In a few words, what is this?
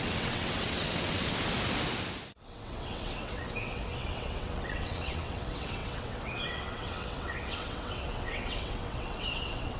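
birds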